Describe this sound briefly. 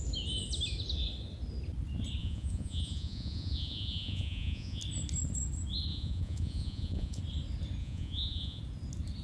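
Bacon sizzling and crackling in a frying pan.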